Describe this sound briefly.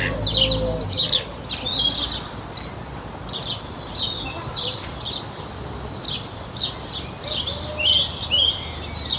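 Small songbirds singing and chirping almost without pause, a busy mix of quick high trills and short notes, over a faint steady outdoor background noise.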